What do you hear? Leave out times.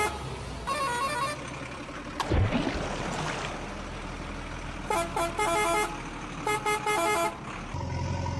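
Heavy truck engine running, with four bursts of a truck horn honking, each a quick run of toots.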